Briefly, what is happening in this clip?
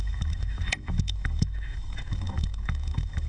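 Boston Whaler's motor running steadily as the boat moves over choppy water, a dense low rumble mixed with water and wind noise. Scattered sharp knocks sound over it.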